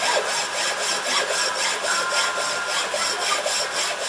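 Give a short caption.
Small hacksaw cutting through a 3D-printed plastic propeller blade, in steady, rapid back-and-forth strokes.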